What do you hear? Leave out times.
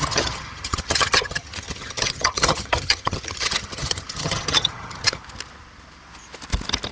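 Irregular metal clanks and knocks as a truck's fuel tank is set into its frame brackets and fitted in place.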